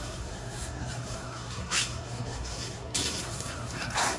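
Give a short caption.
Dry fallen leaves rustling and crackling in a few short bursts over a steady low background hum.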